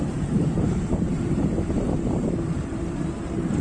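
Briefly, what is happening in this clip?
Steady wind rushing over the microphone of a camera on a moving bicycle, over a low rumble of road noise.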